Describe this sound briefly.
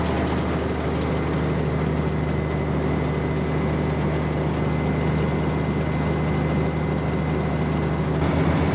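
Cat 3406 turbo diesel engine of a horizontal grinder running steadily.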